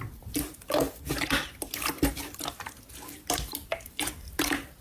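Clear slime being pressed and squished by hand, giving a string of irregular sharp clicks and pops.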